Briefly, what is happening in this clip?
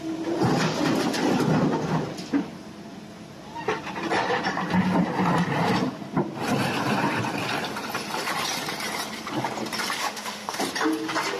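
Sany hydraulic excavator's diesel engine running under load while its bucket tips broken rock into a steel dump-truck bed, the rocks clattering and rumbling down in several long pours.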